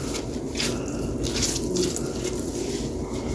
Sound effects > Natural elements and explosions
WATRDrip-Samsung Galaxy Smartphone, MCU Cloth, Wet, Wring Out Nicholas Judy TDC
Wet cloth wringing out with drips.
cloth, drips, out, Phone-recording, water, wet, wring